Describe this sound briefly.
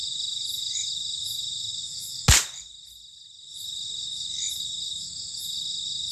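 Crickets and other insects chirring steadily in a night field.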